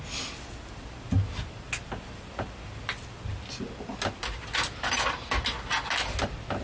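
Small clicks and taps from handling plastic paint bottles and tools on a workbench, with a cluster of quick ticks about four and a half seconds in and a dull thump near the end.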